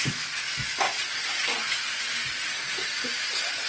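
Battery-powered plastic toy train running along plastic track with a steady rattling whir, and a few sharp clicks of toy pieces being handled, one about a second in.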